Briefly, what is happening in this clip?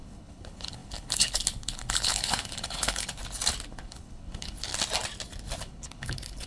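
Foil trading-card pack wrappers being torn open and crinkled by hand, again and again with short pauses between.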